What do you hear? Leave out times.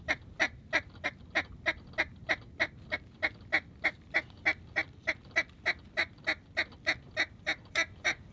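Mallard duck call blown in a long, even run of quacks.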